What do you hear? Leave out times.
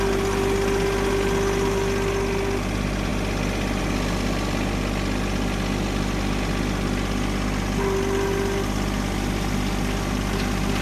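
John Deere compact tractor engine running steadily.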